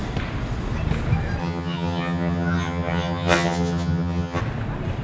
At Rosemary's Playground, Ridgewood, Queens
Kids playing, sounds of bells, traffic, and the M train.
United States